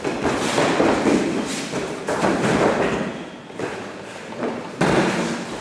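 Judoka grappling on a tatami: bodies thudding onto the mat, with the rustle and scuffle of heavy judogi cloth and bare feet in noisy stretches.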